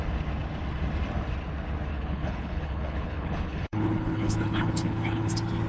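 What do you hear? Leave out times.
Car cabin noise while driving at highway speed: a steady low drone of engine and tyres with a faint hum.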